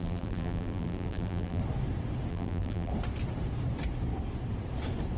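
Shinkansen bullet train running, heard from inside the carriage: a steady low rumble with scattered light clicks.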